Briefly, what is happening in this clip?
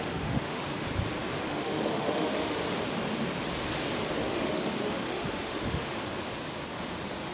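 Steady rain and wind of a hurricane, a continuous even hiss.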